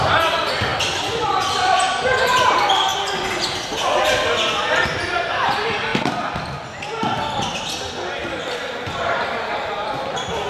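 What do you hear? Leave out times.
Basketball being dribbled on a hardwood gym floor amid the continual talk and calls of spectators and players, echoing in a large hall.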